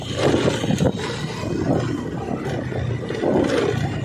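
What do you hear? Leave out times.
Motorcycle running on the road: a steady low engine drone under irregular gusts of wind buffeting the microphone.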